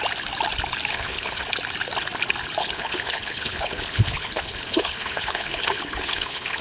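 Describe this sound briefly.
Water spilling through a gap in a stone pool wall and splashing into a rock basin below, a steady splashing rush.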